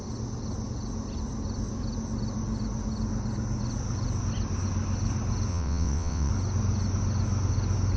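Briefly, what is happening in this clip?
Diesel locomotives of an approaching freight train, a low steady rumble in the distance that slowly grows louder. Crickets chirp faintly over it.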